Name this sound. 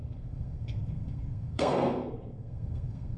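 pistol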